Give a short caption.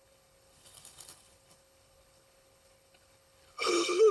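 Mostly quiet, with faint rustling and a faint steady hum.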